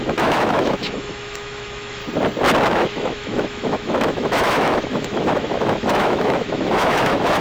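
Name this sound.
wind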